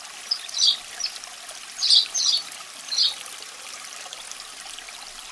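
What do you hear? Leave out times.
Water trickling and dripping.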